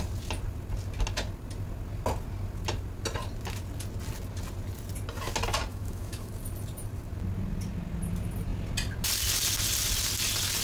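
A steel spatula clicking and scraping on a dosa tawa as a dosa is folded and lifted. About eight and a half seconds in, a steady sizzle starts as dosa batter is poured onto the hot pan.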